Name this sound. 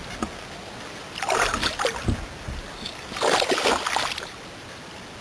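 fish splash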